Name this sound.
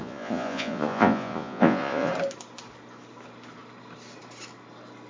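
tools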